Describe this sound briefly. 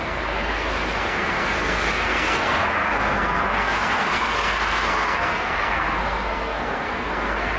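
Road traffic passing close by: the tyre and engine noise of cars swells and fades.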